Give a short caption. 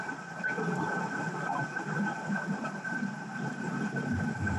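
Underwater ambience picked up by a camera in its housing on the seabed: a low, irregular rumble of moving water under a steady high tone.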